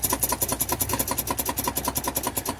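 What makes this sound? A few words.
starter solenoid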